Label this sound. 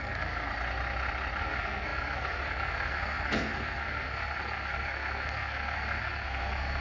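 truck engine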